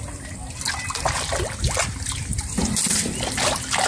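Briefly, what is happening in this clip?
Water trickling and dripping through the mesh of a bamboo-framed lift net as it is hauled up out of the water.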